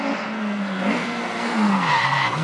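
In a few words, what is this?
car engine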